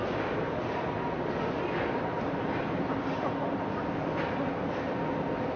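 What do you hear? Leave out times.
Factory-floor din of a car assembly plant: a steady mix of machinery hum and background voices.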